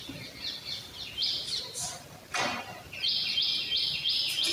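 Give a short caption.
A bird chirping: short high chirps, some single and some in quick runs of four or five.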